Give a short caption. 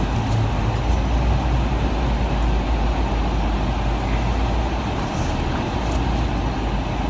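Steady low rumble of a car's engine and tyres heard from inside the cabin while driving in traffic.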